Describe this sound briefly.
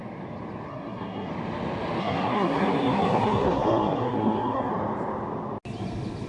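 A vehicle passing.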